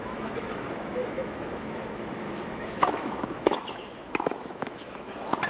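Tennis rally on a hard court over a low crowd murmur: about five sharp ball strikes and bounces, racket on ball, come in quick succession from about two and a half seconds in. The crowd noise swells right at the end as the point finishes.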